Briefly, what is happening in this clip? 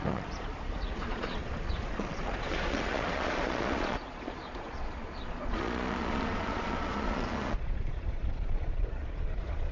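Small jon boat with a Mercury outboard motor running on the water, wind rushing over the microphone, in a string of short clips that change abruptly. Later come scattered knocks of gear being handled in the boat.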